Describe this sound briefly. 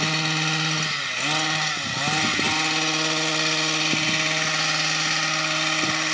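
Small gas engine of a handheld yard tool running steadily at high throttle.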